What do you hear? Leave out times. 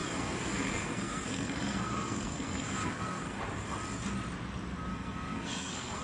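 Heavy earthmoving machinery running: the diesel engines of a Cat tracked excavator and a Cat bulldozer working steadily.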